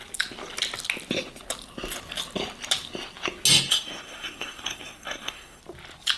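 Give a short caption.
Close-miked eating: a person chewing and crunching mouthfuls of grilled masgouf fish and rice eaten by hand, with wet mouth clicks and smacks.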